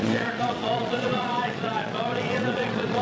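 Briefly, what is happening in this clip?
A pack of Northern SportMod dirt-track race cars running at racing speed, several V8 engines at once, their pitch repeatedly rising and falling as the cars work around the oval.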